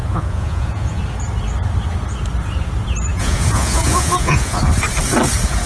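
Small birds chirping in the background over a low steady rumble. About three and a half seconds in, a brighter rustle takes over with a few short grunts as Juliana mini pigs root in the straw of their pig house.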